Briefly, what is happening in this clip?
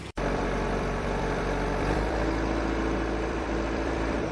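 Motor vehicle engine running and revving, most likely an engine sound laid over toy trucks.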